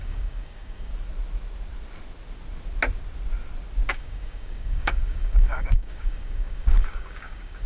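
Paintball fire around a wooden bunker: five sharp cracks roughly a second apart, the one near six seconds the sharpest, over a low rumble of wind and handling on the camera microphone.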